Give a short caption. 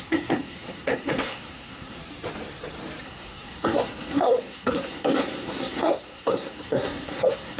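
Metal ladle knocking and scraping against an aluminium kadhai as paneer curry is stirred.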